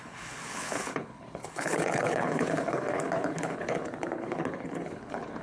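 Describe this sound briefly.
Scraping and crackling of cardboard with rapid clicks as a cat scrabbles at a cardboard box. A hiss comes first.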